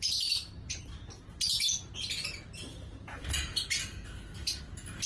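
Lovebird chirping: a series of short, shrill chirps in separate bursts, roughly one a second, the loudest near the start and just before one and a half seconds in.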